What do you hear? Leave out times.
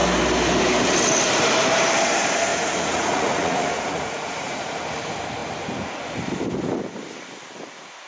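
London Midland Class 172 Turbostar diesel multiple unit passing along the platform, its underfloor diesel engines and transmission giving a droning note that rises in pitch as the train gathers speed, over the rumble of the wheels.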